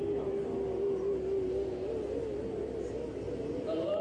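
A man's voice drawing out one long chanted note of an Arabic supplication, held on one pitch and then wavering up and down in the last second or so.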